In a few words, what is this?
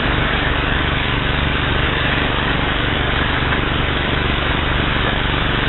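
river rapids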